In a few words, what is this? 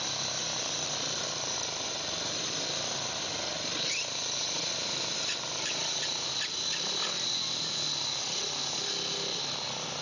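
motorcycle engine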